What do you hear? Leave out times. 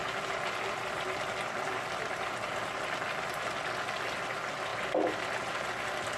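Chicken, shrimp and vegetables in a wok simmering and sizzling in freshly added kung pao sauce, a steady bubbling hiss.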